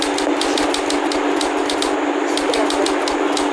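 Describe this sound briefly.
Plastic Pyraminx puzzle being twisted by hand: quick irregular clicking of its pieces turning, in runs with short pauses, over a steady background hum.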